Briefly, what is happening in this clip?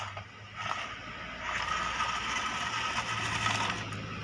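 Small electric motors and plastic gearboxes of a wired remote-control toy loader whirring as it drives and works its loader arm.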